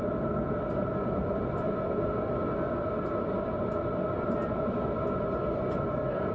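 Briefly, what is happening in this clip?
Tram running steadily along street track, heard from inside the driver's cab. A constant low rumble sits under a steady whine, with occasional light clicks scattered through.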